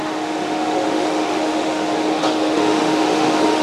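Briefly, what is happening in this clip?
Steady hum and roar of a commercial gas wok range and its fan, with a pot boiling hard over the flame.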